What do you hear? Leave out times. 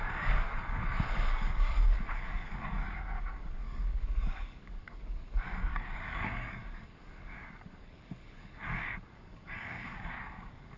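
Skis sliding and carving on packed snow.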